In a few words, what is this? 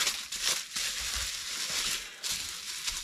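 packing wrap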